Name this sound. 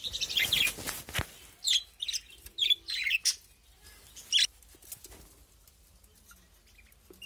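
budgerigar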